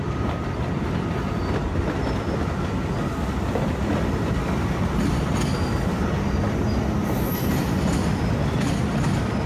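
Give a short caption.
Metra Highliner II electric multiple-unit train approaching and running past close by, its rumble growing steadily louder.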